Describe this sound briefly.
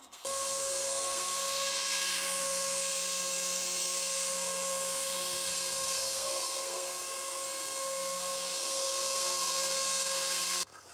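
3D-printed model hovercraft's motor-driven fans, whining steadily at a high pitch.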